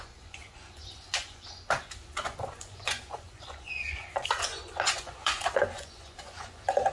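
French Bulldog and Chihuahua puppies scuffling: scattered clicks and scratches of their claws on the floor and the plastic potty-tray grate, with a brief high squeak about three and a half seconds in.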